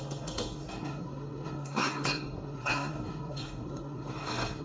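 Metal clatter of a wire whisk against a stainless steel saucepan: a quick run of light taps, then a few short, ringing clinks about two and three seconds in.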